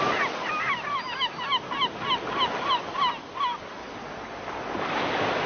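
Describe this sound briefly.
Surf washing in and out.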